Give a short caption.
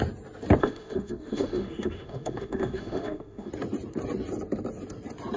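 Plastic headlamp rear cap being worked back into place behind a car headlight.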